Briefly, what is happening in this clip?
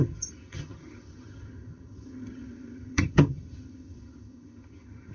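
Knocks and bumps inside a small boat cabin.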